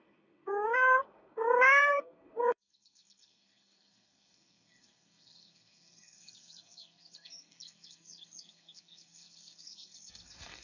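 A cat meowing three times, each meow rising and then falling, with the third cut off short about two and a half seconds in. After that only faint, fast, high-pitched chirping remains.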